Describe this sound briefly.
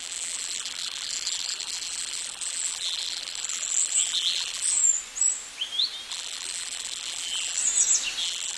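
Birds chirping and trilling faintly: a continual run of short, high calls and quick trills over a faint hiss.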